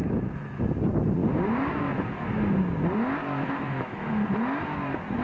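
Ford Sierra engine revved in repeated blips, its pitch rising and falling about once a second while the car rolls slowly.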